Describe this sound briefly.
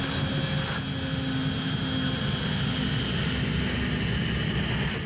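Boeing B-29 Superfortress's four Wright R-3350 radial piston engines and propellers heard from inside the cockpit: a loud, steady, deep drone.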